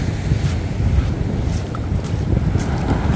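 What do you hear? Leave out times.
Small waves breaking and washing up a sandy beach in repeated surges, with wind buffeting the microphone.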